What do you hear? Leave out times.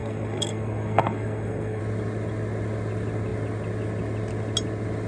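Portable battery-powered fan running with a steady hum. Scattered sharp metal clicks and taps come from the parts of a hydraulic cab jack pump being handled and unscrewed.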